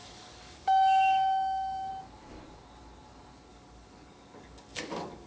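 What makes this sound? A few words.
elevator chime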